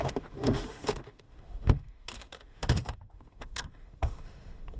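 Clacks and rattles of a plastic bump board, a fish-measuring board, being pulled out and handled on a boat deck: a run of sharp knocks spaced irregularly.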